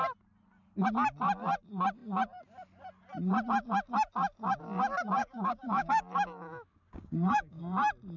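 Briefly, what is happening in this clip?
Canada goose calls blown by the hunters in the blinds.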